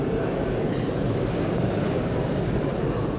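Steady low rumble of background noise with no speech, holding an even level throughout.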